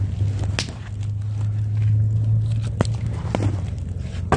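Large log campfire burning hot and crackling, with a low steady hum underneath. Sharp single pops come about a second in, at three seconds and half a second later, and a louder cluster of pops comes near the end.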